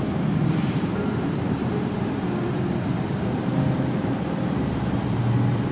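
Straight razor scraping across skin in short, quick strokes, over a steady low hum.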